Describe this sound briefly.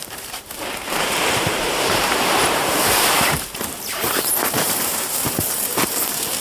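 Plastic stretch film being unrolled and pulled taut around a wooden frame, crinkling and crackling in uneven stretches.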